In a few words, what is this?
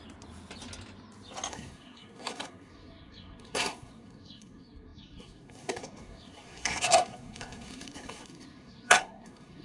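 dishes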